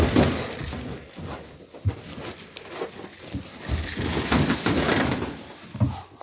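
Crunching and rustling in dry leaf litter, with scattered knocks and clicks, as animals are let out of a wire-mesh cage.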